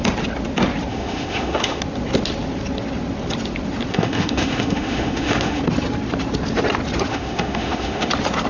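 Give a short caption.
Hands in work gloves handling wiring and rubber and plastic engine-bay trim while securing a wire. There are scattered light clicks and rustling.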